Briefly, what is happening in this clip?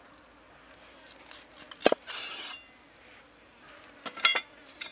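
Cleaver chopping broccoli on a wooden block: sharp knocks of the blade on the wood and short crunches of the stem, scattered through the first two-thirds. Under them, and growing stronger in the later part, a steady buzz of flying insects.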